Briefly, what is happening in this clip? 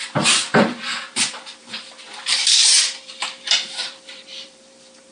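Knocks and scrapes of a wooden closet frame being worked on and fitted against a wall: a string of short, sharp sounds.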